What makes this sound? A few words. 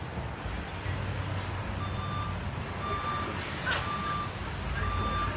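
reversing alarm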